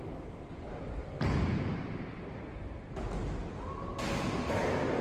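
A bowling ball drops onto the wooden lane with a heavy thud about one and a half seconds in and rolls with a rumble, then pins crash about four seconds in.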